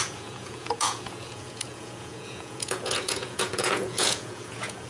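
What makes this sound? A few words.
magnetic tiles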